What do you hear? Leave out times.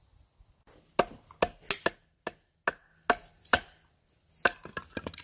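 Wood striking wood: a birch log used as a mallet knocks down on the top of an upright stick to split it. There are a dozen or so sharp wooden knocks at uneven spacing.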